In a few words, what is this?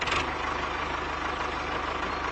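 tractor engine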